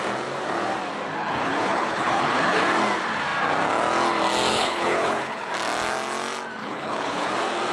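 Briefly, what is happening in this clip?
Cars doing donuts: engines revving up and down again and again over continuous tyre squeal as the rear tyres spin and smoke on the pavement.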